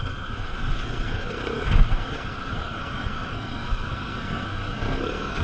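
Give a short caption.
Beta dirt bike engine running at a steady trail pace while riding a rough dirt track, with scattered knocks and rattles from the bike over the bumps.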